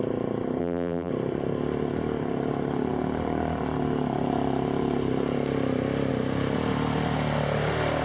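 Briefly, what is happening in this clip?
Dirt bike engines running through a river crossing, one bike growing louder as it rides through the shallows toward the listener, its tyres throwing up a hiss of water spray.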